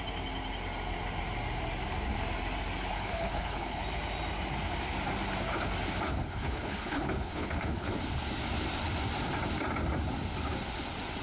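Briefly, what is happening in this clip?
Heavy diesel earthmoving machinery running with a steady low engine drone.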